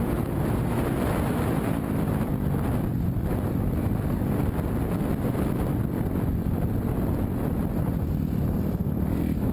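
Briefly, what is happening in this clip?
A 250cc four-stroke motocross bike's single-cylinder engine running continuously while riding, its revs wavering up and down, with wind noise on the microphone.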